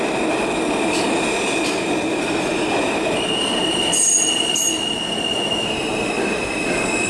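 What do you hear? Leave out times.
New York City subway train running into an underground station, its steel wheels squealing in a high steady pitch that shifts in steps over the rumble and clatter of the cars.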